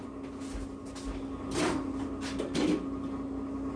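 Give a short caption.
Kitchen clatter.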